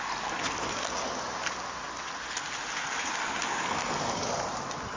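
Footsteps on an asphalt sidewalk give sharp clicks about one or two a second. Under them runs a steady rushing noise that swells and peaks about four seconds in.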